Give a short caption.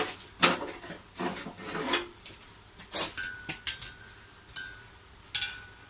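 Steel rebar and blacksmith's tongs clinking against the anvil and each other: a scatter of sharp metallic clanks, several leaving a short ring.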